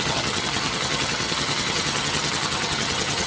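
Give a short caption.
Engine of a home-built rice-milling truck running steadily, a rapid even clatter of firing strokes, driving the belt-driven rice mill.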